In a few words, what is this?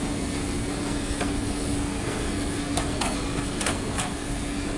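machinery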